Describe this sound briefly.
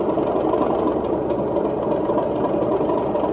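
Model diesel locomotive's DCC sound decoder playing through an EM2 speaker: the engine runs steadily.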